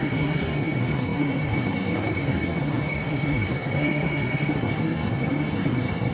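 Propane forklift engine idling steadily, a low drone with a thin high whine over it.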